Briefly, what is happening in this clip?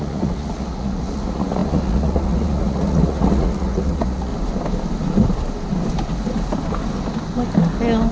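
Jeep Wrangler JKU Rubicon crawling downhill at walking pace over loose rock and gravel: a steady low engine and driveline rumble.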